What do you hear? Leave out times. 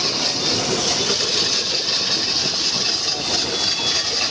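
A racing pair of bulls dragging a wooden yoke beam and a wheeled iron frame around a dirt ring: a steady hissing, rattling clatter.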